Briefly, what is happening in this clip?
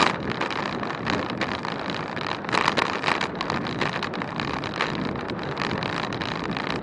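Wind rushing over the microphone of a camera on a moving bicycle, with tyre and road noise underneath; it swells briefly louder a few times.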